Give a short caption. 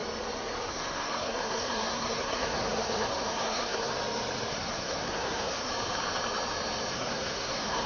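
Patterson-Kelley V-blender's electric motor and belt drive running steadily.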